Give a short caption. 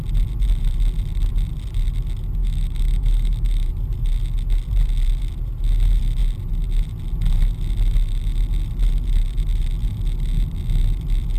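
Steady low rumble of a car driving, heard from inside the cabin: tyre and engine noise at an even speed.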